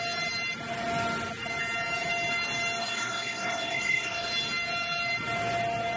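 QMB723GH wood planing machine running, a steady high whine of several pitches at once. There are brief rushes of noise about half a second in and again about five and a half seconds in.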